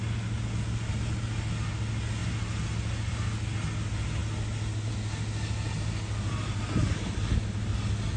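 Steady low rumble of a car driving, engine and tyre noise heard from inside the cabin, with a couple of louder bumps near the end.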